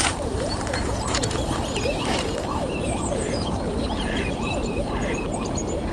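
A spinning reel being wound steadily on the retrieve: a faint whir that rises and falls in pitch over and over with the turning of the handle.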